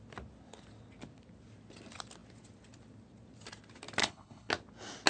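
A stack of glossy Panini Prizm trading cards handled and flipped through by hand. Scattered light clicks and short slides of card against card, the louder ones coming in the last couple of seconds.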